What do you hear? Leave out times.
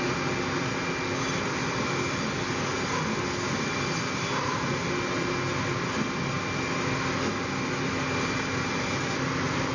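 Steady rushing noise of running machinery.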